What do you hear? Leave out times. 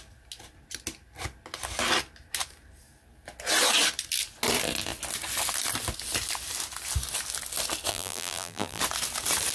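A sealed trading-card hobby box being torn open.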